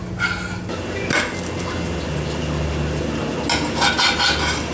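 Small metal spatula clicking and scraping against an electric griddle while flipping pancakes: one sharp clack about a second in, then a few quick clatters near the end.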